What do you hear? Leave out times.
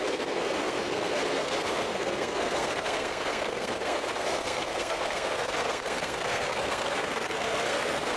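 Wind rushing over the microphone of a motorcycle under way, with the engine and tyre noise blended beneath it at a steady cruising speed.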